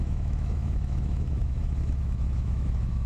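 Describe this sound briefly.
Motorcycle engine running steadily while riding, under a constant rushing noise.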